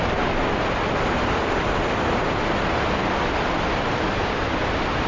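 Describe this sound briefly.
Steady rushing noise of surf washing onto a beach.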